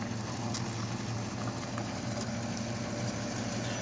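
Tow truck's engine running steadily at idle, an even low hum with no change in speed.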